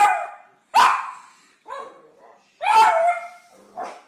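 A Boston terrier barking and yowling in a string of pitched, voice-like calls, about one a second, the third fainter and the last one drawn out longest.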